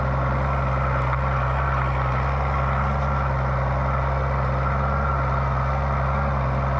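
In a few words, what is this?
tractor engine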